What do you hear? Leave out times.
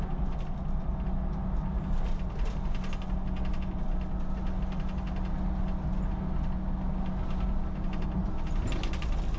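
Solaris Urbino 12 city bus driving, a steady low drone with clicks and rattles scattered throughout.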